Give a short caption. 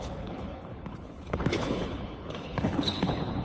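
Tennis rally on an indoor court.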